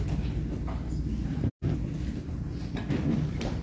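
Room tone with a steady low hum and a few faint knocks, cut off completely for a moment by a brief audio dropout a little under halfway through.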